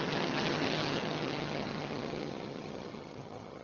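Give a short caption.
Surf: a single wave breaking and washing up a steep shingle beach.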